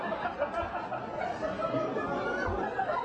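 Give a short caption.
Audience laughing together at a joke: many voices at once in a steady mass of laughter.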